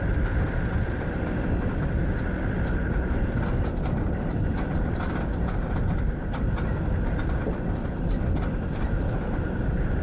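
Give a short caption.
Land Rover Defender TD5 90 driving over a rough, stony dirt track. Its five-cylinder turbodiesel runs steadily under a constant high whine, with frequent knocks and rattles from the body and suspension over the bumps.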